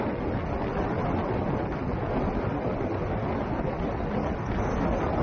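Vehicle driving along a wet dirt road: steady tyre and road rumble with wind buffeting the microphone.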